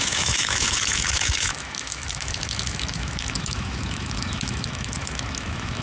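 Hand swishing and rubbing soaked rice in a steel vessel of water, the water sloshing loudly and cutting off suddenly about two seconds in. After that it is quieter, with light scattered clicks as the drained wet rice is handled.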